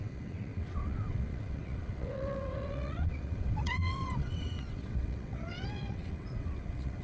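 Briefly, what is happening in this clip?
Kittens mewing.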